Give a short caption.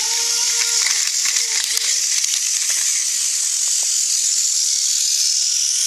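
Battery-powered TrackMaster toy train engines running on plastic track.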